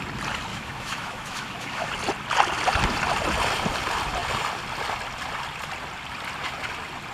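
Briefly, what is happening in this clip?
Shallow floodwater flowing steadily.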